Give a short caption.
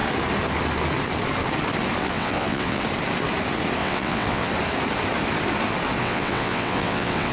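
Whitewater rapids of a swollen river rushing steadily, mixed with rain falling.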